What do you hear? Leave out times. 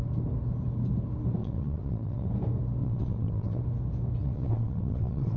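Inside the passenger car of an electric limited express train running along the line.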